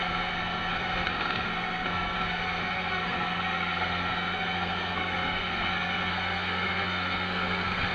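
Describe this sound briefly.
Engine of the camera's own road vehicle running steadily on the move, its whining note slowly rising and falling over road noise.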